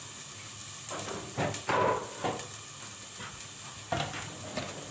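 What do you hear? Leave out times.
Minced meat sizzling as it fries in a steel pot on a gas burner, a low steady frying sound.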